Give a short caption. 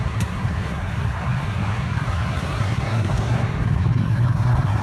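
Steady low rumbling outdoor background noise.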